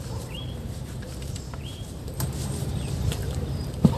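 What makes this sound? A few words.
bird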